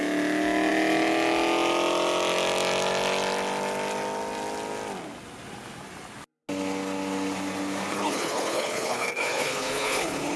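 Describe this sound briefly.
Tuned BMW 335i's twin-turbo N54 straight-six accelerating hard through the gears, heard from inside the cabin.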